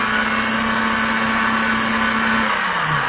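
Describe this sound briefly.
Pampered Chef cooking blender running on its grind setting, a steady motor whir as it grinds bread into crumbs.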